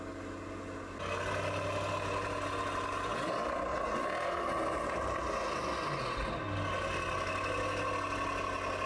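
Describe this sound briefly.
Car engine running and being revved, its pitch rising and falling several times.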